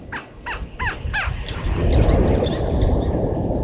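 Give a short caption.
Outdoor bush ambience.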